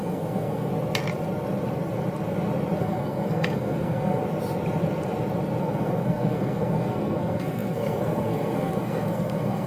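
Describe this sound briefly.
Breadcrumb-coated potato tikki shallow-frying in hot oil.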